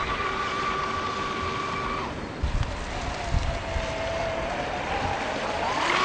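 Radio-controlled powerboat running flat out across the water, its motor a steady high whine. The pitch drops about two seconds in and rises and grows louder near the end, with a few low thumps along the way.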